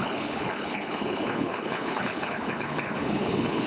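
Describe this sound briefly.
Heavy diesel engines of a Shantui crawler bulldozer and a mud-mired dump truck running steadily.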